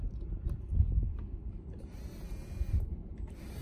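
Cordless drill driving a screw through a plastic PVC end cap into the pipe, its motor whining in short runs, with a few low knocks.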